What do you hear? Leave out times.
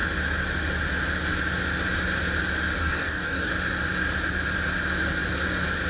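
Storch light aircraft's engine and propeller running steadily in flight, heard from inside the cockpit.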